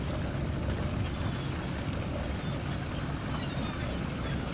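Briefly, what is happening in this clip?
Fishing boat's engine running steadily, with water washing and many short seagull calls overhead.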